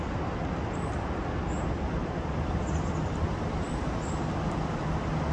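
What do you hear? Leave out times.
Steady low rumble of road traffic.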